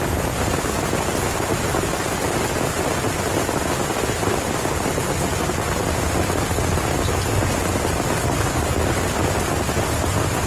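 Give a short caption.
Steady tropical rain falling on forest and a wet dirt track.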